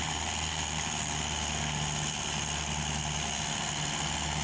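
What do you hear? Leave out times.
Diesel engines of several farm tractors running under load as they pull a heavily loaded sugarcane trailer through mud.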